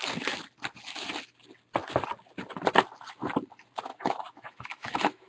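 Sealed box of trading-card packs being torn open by hand: irregular crinkling, tearing and scraping of the cardboard box and its wrapping, in short bursts of uneven length.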